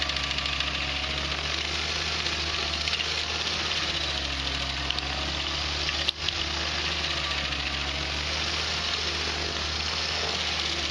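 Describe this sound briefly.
Bandit stump grinder running with its cutter wheel grinding into a tree stump; the engine note rises and falls repeatedly as the wheel sweeps and takes load.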